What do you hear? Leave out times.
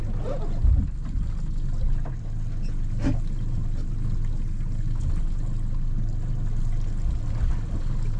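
Scattered knocks and clunks on a small boat's deck and bow as the anchor rope is lifted over and the retrieval buoy is put on it, over a steady low rumble.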